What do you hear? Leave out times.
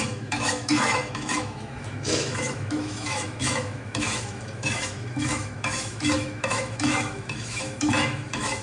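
A spatula scraping and tapping against a nonstick frying pan as nigella seeds (kalonji) are stirred in hot oil, over a light sizzle.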